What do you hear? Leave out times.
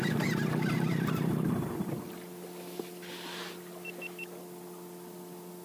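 Small boat's outboard motor running.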